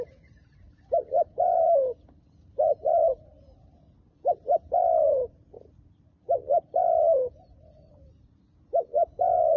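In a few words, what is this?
dove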